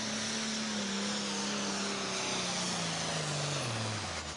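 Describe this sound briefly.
Turbocharged diesel pulling tractor making a pull.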